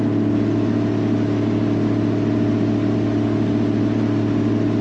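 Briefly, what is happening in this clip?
Gleaner R72 combine running steadily at a constant pitch, first while unloading wheat through its auger.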